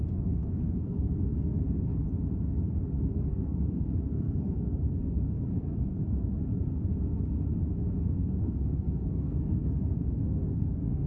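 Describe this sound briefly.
Steady cabin noise inside an airliner climbing after takeoff: a loud, even rumble of jet engines and airflow, strongest in the low range.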